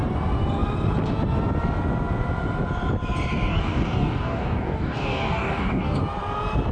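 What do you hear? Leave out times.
Electric go-kart motors whining, several pitches overlapping and gliding up and down with speed through the corners.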